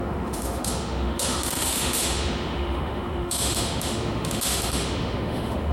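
Adhesive tape being pulled off a roll in about five short rips, to stick a target to a wall, over a steady low hum.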